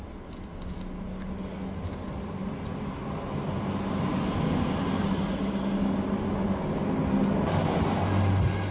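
A road vehicle going by: engine hum and road noise swell gradually over several seconds to a peak near the end, then begin to fade.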